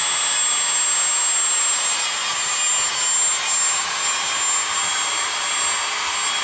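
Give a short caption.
A motor-driven tool running steadily: a loud, even rushing hiss with a thin high whine held nearly level on top.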